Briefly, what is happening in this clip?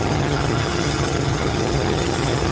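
Several jackhammers hammering away together without a break, loud and steady, working on the concrete of an elevated parking structure under repair.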